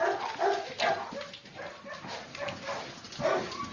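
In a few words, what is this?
dogs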